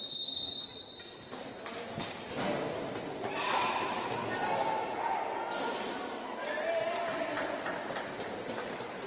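A referee's whistle blows once, about a second long, near the start, restarting play in a roller hockey game. Then shouting voices echo through the hall, with scattered knocks of sticks and ball on the rink.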